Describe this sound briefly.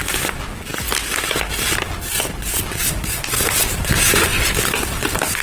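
Hand-made paper blind bags crinkling and rustling as they are handled, a dense run of irregular paper crackles.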